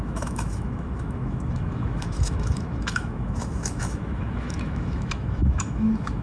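Close-up crunching and chewing of a Ferrero Rocher chocolate, its crisp wafer shell and hazelnut crackling in small irregular snaps, with a dull thump about five and a half seconds in.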